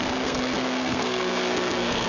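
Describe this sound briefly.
Triumph Tiger 1200's three-cylinder engine running hard at speed, with wind rushing over the microphone.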